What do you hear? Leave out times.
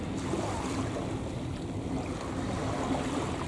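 Steady outdoor wind-and-water ambience: a low rush of wind on the microphone with water lapping, and a faint steady low hum underneath.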